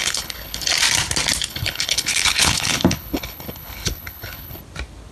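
A foil Pokémon TCG booster pack wrapper being torn open and crinkling, in several rough bursts over the first three seconds. A few faint clicks follow as it dies away.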